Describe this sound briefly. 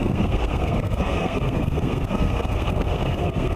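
Wind rushing over the microphone, held out of the window of a moving steam train, with the train's running noise underneath. The noise stays loud and steady throughout.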